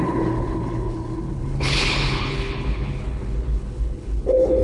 Sand pool catchers in Bubeneč
Improvisation during the workshop New maps of time with John Grzinich. Recording down at the undergrounds sand pools.
favourite sounds of prague
October 2010